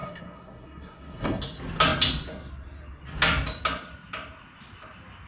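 A few metallic clunks and scraping creaks, three of them louder, as a pickup-truck cab hanging from an engine hoist is lowered and settles onto the chassis.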